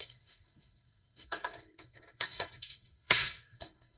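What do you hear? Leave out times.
Clicks and knocks of small hard objects being handled and set down on a wooden workbench.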